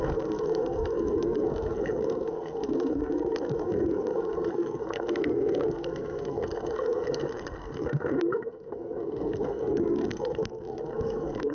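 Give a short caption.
Underwater sound heard through a waterproof camera: a muffled, steady rushing and gurgling of water and bubbles around swimming snorkelers, with a few sharp clicks.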